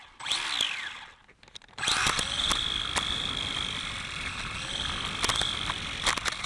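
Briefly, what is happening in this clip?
On-board sound of a Venom GPV-1 radio-controlled motorbike riding: a motor whine that rises and falls with the throttle, over rumble from the road and many rattling clicks and knocks.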